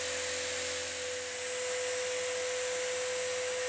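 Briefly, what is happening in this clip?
Drill-driven drum sander on a homemade drill press: a few light knocks as a wooden board is handled.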